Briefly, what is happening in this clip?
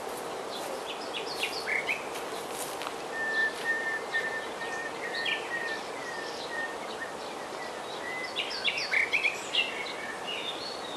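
Common nightingale singing.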